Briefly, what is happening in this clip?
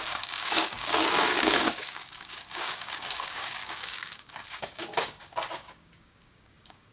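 Plastic bubble mailer crinkling and rustling loudly as it is opened and a blister-packed product is slid out.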